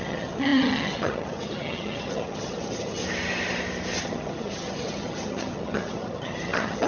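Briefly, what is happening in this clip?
A few short exhales and grunts of effort from a woman doing kneeling squat get-ups.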